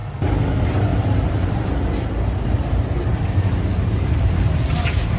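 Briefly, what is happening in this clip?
A steady low background rumble with a few sharp clicks and knocks.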